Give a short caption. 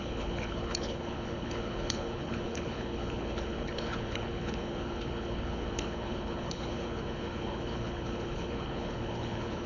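Scattered sharp clicks of a metal spoon against a bowl and crisp bites into raw cucumber slices being eaten, over a steady low hum.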